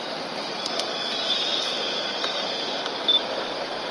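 Steady outdoor background noise, an even low hiss, with a faint thin high tone and a couple of soft clicks.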